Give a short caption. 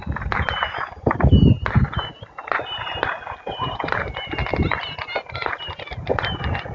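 Distant fireworks going off.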